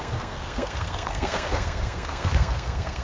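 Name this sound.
wind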